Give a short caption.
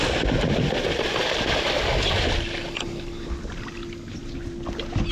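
A hooked fish thrashing at the surface beside the boat hull as it is brought in for the gaff.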